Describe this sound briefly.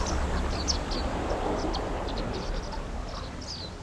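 A small boat moving through water, with a steady low rumble under a wash of water and a few short high bird chirps.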